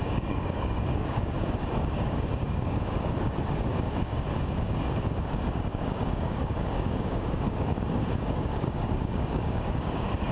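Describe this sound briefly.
Yamaha XT 500's single-cylinder four-stroke engine running as the motorcycle is ridden, with wind noise on the microphone.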